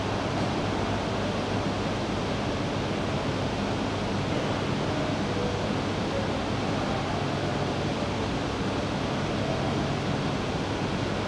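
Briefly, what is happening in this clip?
Steady rushing hum of railway station platform ambience, loud and even throughout.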